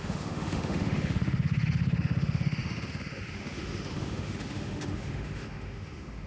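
A small engine passing by, its low pulsing note swelling to a peak about one and a half seconds in and then fading away.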